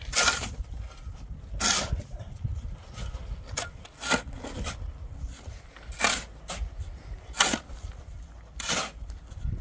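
Repeated short scraping strokes, irregularly spaced about a second or so apart, over a steady low rumble.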